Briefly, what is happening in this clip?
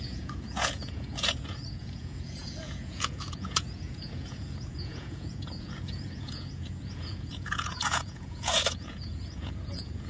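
Crisp, hollow pani puri shells being bitten and chewed: scattered sharp crunches over a steady low hum.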